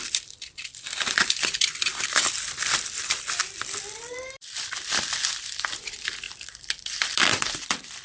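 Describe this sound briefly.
Bubble wrap and plastic packing tape crinkling and rustling as a parcel is cut open with a utility knife and the wrap pulled apart, with tearing of tape. A few sharp knocks stand out.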